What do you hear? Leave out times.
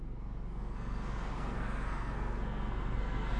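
Engine and road noise heard inside a moving car's cabin.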